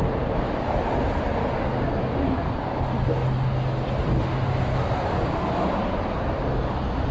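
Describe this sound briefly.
City street traffic: motor vehicle engines running close by, with a steady low engine hum that comes and goes over a constant roar of road noise.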